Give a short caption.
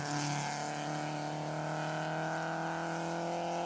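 Renault 5 rally car accelerating hard uphill, its engine revving up through the gears.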